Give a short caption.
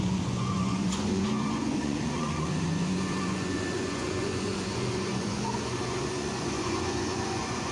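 Heavy diesel trucks running on a steep climb.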